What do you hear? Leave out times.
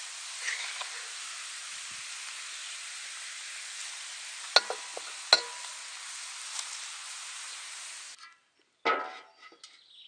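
Chopped garlic frying in hot soybean oil in a wok.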